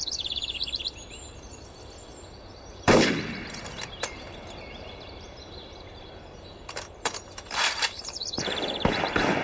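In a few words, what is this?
shout, birds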